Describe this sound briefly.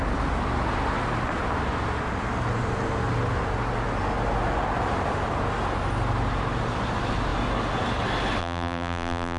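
Steady traffic noise, an even roar without distinct events, with a low steady hum underneath.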